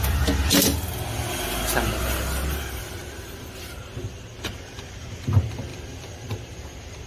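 A low, steady mechanical hum that fades out about three seconds in, with a sharp click a little over half a second in and a few lighter knocks later, from the thin copper tubing being handled.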